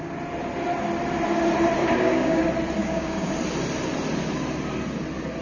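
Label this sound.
vehicle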